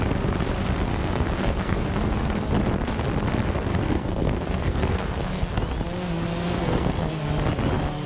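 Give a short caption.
Multirotor drone's motors and propellers humming steadily, with wind buffeting the onboard microphone.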